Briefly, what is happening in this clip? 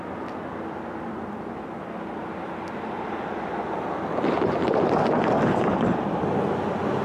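Two GE ES40DC diesel-electric locomotives leading an approaching intermodal train, running with a steady hum.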